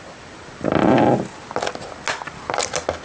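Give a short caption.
Hands handling a clear plastic retail display box: irregular clicks and taps of hard plastic with short rustling scrapes, a few of them louder.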